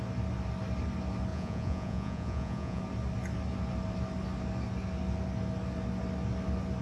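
Cabin noise inside a Bombardier CRJ1000 regional jet taxiing: the engines' steady hum over a low, uneven rumble, with a few faint higher steady tones.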